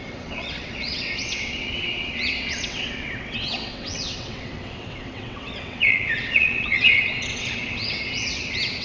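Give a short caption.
Budgerigars chattering and chirping without pause.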